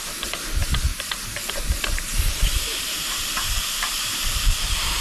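Steady hiss of compressed air flowing through a cylinder leak-down tester into a pressurised cylinder of a Briggs & Stratton Intek V-twin and leaking out past it, a cylinder reading about 10% leakage, within spec. The hiss grows a little stronger about halfway, with light clicks from the tester being handled.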